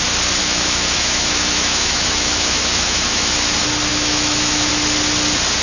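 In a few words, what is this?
TV static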